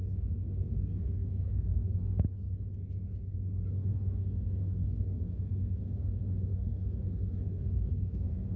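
Steady low drone and rumble inside an airliner cabin as the jet taxis, with a single short click about two and a half seconds in.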